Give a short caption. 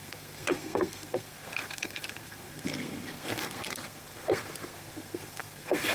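Underwater recording of swimmers in the sea: muffled clicks, knocks and bubbling over a steady low hum.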